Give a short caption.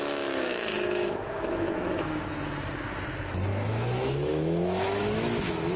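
Supercar engines, a Lamborghini Huracán Performante's V10 among them, accelerating hard away one after another. The pitch climbs and drops back at each upshift, over and over.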